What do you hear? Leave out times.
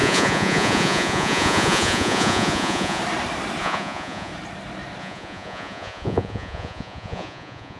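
A Sydney Trains V-set double-deck intercity electric train passes through the station without stopping.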